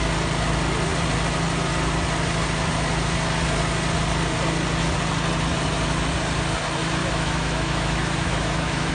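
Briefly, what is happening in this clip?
An engine idling steadily.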